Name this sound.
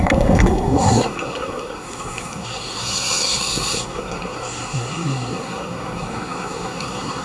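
scuba bubbles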